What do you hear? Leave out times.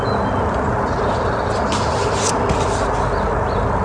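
Pages of an art book being turned and handled.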